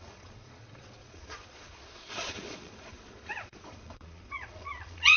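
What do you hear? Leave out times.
Newborn Manchester terrier puppies squeaking and whimpering in short, high-pitched cries: one early.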